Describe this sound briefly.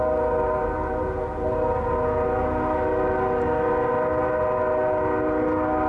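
A loud horn sounding one long, steady chord of several notes, held through the whole stretch, over a low rumble.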